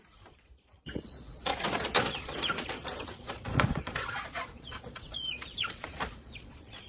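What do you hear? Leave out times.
Split bamboo strips rustling, clacking and rattling against each other as they are handled and set into a bamboo fence. The clicks and rattles come in busy stretches.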